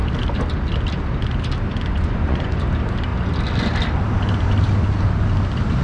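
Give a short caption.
A vehicle engine running steadily.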